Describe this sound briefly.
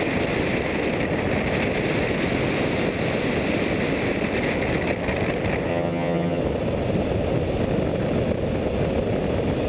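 Comet FK12 biplane's engine and propeller running steadily in flight, heard through heavy wind rush over a camera mounted on the wing strut.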